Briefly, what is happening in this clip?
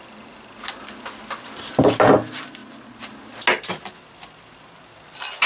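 Small metal blowtorch parts clinking and clicking as they are handled and worked with pliers, in a few scattered clusters of sharp clicks.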